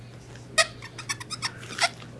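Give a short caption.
Stifled laughter.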